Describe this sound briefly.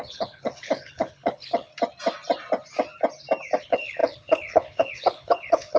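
Broody hen clucking.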